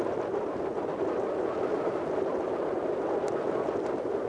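Steady wind blowing over the microphone, with two faint ticks near the end.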